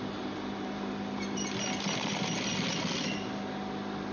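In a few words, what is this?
sewing machine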